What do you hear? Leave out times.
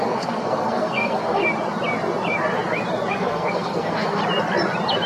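Small songbirds singing.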